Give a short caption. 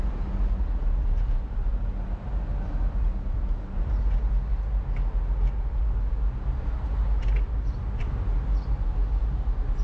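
Steady low rumble of riding a bicycle with a camera along city streets and paved sidewalks: wind and road noise on the microphone, with scattered short clicks and rattles.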